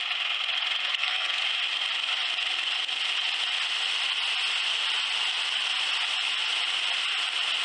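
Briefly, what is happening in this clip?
Small gas engine on a homemade bandsaw sawmill being pull-started: a few short clicks.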